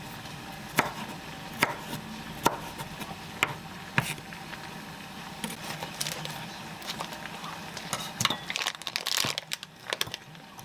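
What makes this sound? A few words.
knife chopping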